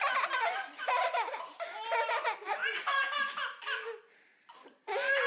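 A baby laughing in repeated high-pitched bursts. The laughing breaks off briefly about four seconds in and then starts again.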